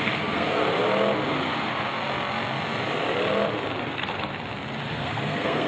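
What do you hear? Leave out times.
Several demolition derby cars' engines revving and running hard together, their pitch rising and falling over and over as they maneuver.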